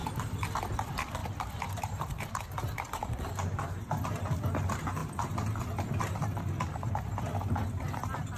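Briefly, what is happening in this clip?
Horse's hooves clip-clopping steadily as it pulls a carriage, with a continuous low rumble under the hoofbeats.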